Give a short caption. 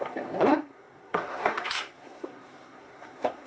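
Hard plastic clicking and rattling as a yellow plastic road barricade lamp is handled, its key-locked bolt being worked. Small clicks run through the first part.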